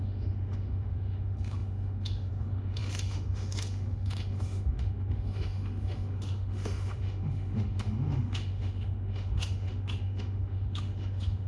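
A person chewing mouthfuls of papaya salad close to the microphone: many short, crisp crunches and wet mouth clicks, over a low steady hum.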